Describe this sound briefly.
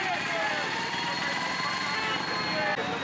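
Street traffic noise, a steady hum of passing vehicles, with indistinct voices of people nearby.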